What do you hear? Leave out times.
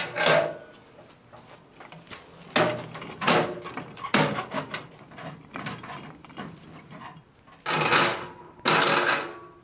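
A steel wood-burning stove being handled.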